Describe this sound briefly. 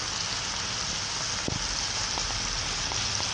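Small masala-coated fish frying in hot mustard oil in a kadhai: a steady sizzle.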